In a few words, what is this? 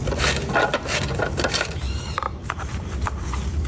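sponge scrubbing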